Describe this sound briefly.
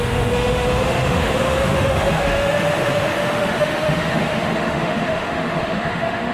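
Sapporo subway rubber-tyred train accelerating out of the station, its motor whine rising steadily in pitch.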